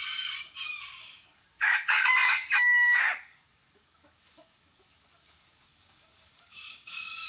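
Chicken calls: a rooster crows loudly in three parts from about one and a half seconds in, with shorter calls at the start and another near the end.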